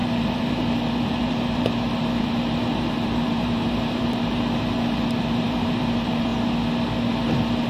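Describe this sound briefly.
Steady mechanical hum with one strong low tone and a few fainter higher ones, over an even hiss.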